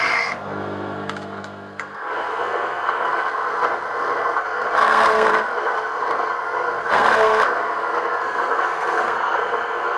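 A scroll saw runs down after cutting Kydex, then a benchtop drill press runs steadily while its bit bores through a Kydex holster shell, with a few brief louder bursts as the holes are drilled.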